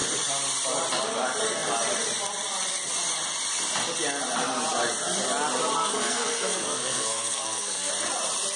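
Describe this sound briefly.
Several people talking indistinctly over a steady high hiss.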